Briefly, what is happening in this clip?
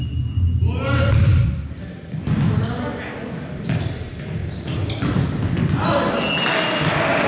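Volleyball play in a large, echoing gym: ball contacts and thuds, short high squeaks of sneakers on the court, and players and spectators shouting.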